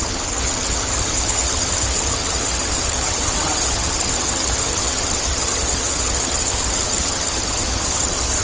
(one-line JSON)
{"title": "Unnamed Road, Horní Libchava, Česko - grasshoppers", "date": "2020-07-31 16:50:00", "description": "The sound of grasshoppers on a forest road in the summer sun. Tascam DR-05, build microphones", "latitude": "50.73", "longitude": "14.50", "altitude": "310", "timezone": "Europe/Prague"}